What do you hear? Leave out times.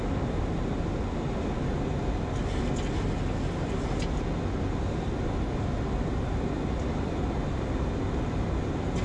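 Steady flight-deck noise of a Boeing 737-800 on approach: a constant rush of airflow and engine noise, with a few faint clicks.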